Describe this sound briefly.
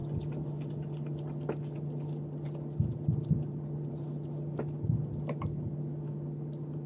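Close-up eating sounds: chewing, with chopsticks and a spoon clicking now and then against dishes.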